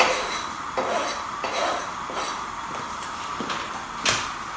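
A kitchen knife clinking and knocking against a plate, a handful of scattered separate knocks, the loudest one near the end.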